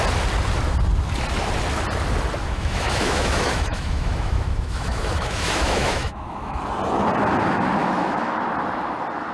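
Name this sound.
waves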